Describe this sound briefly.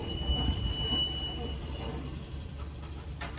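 Jet airliner passing overhead at a distance: a steady low engine rumble.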